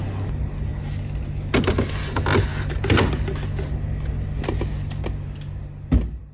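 Lidded plastic food containers knocked and set down on a refrigerator shelf: a few dull knocks, the loudest about three seconds in and a last thump near the end, over a steady low hum.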